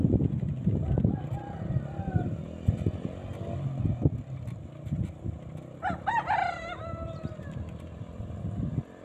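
Rooster crowing once, about five and a half seconds in, a strong call that falls away at the end, over a steady low rumble of wind buffeting the microphone of a moving bicycle.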